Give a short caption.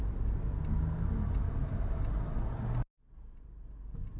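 Car cabin noise of engine and tyres while driving.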